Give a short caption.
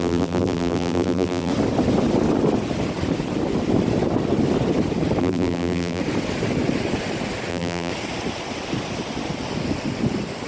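Steady rushing of a rocky mountain stream, with wind buffeting the microphone.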